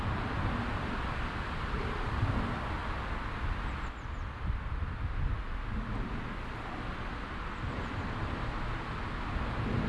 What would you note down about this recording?
soundmap: erkrath/ nrw, ambiente unter deutschlands grösster autobahnbrücke, mittags - märz 2007, project: social ambiences/ - in & outdoor nearfield recordings